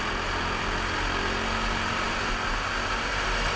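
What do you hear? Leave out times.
Four-stroke racing kart engine running hard, heard from on board.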